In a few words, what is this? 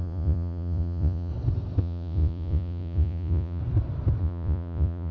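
film score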